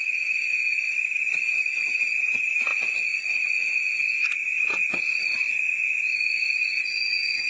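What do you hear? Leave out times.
Rustling and scraping of a person shifting about on a woven bamboo mat and floor.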